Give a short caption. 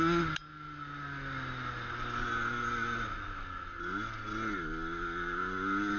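Enduro motorcycle engine under way: the revs climb.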